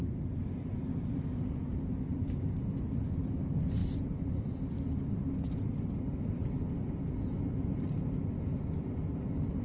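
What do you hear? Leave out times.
Steady low rumble of a car being driven, engine and tyre noise heard from inside the cabin, with a few faint clicks.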